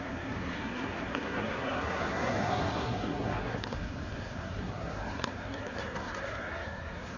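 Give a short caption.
Engine noise of a passing motor vehicle.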